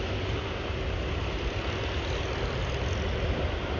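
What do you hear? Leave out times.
Jet airliner engines running at a distance on the airfield, heard as a steady rushing noise.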